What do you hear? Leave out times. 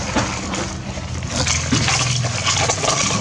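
Plastic toy construction trucks scraping and crunching over sand and gravel.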